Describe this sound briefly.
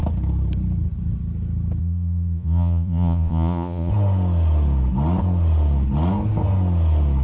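Skoda Octavia's tuned exhaust, with the resonator removed and a vacuum exhaust valve fitted, as the engine is revved repeatedly.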